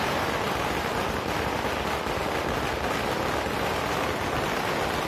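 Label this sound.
firecrackers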